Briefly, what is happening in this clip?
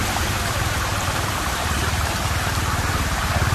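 Whirlpool water rushing steadily.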